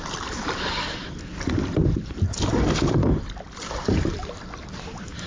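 A fish being reeled in on a spinning rod and reel from a small boat: irregular knocks and rustles from handling the rod and reel over a steady wash of water and wind noise.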